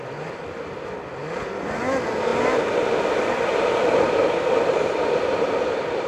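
Snowmobile engine running under load on a break-in ride, revving up about one and a half seconds in and holding louder through the middle before easing slightly.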